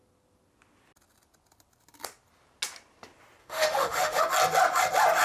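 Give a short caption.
Hand hacksaw cutting a clamped piece of aluminium sheet for a bracket.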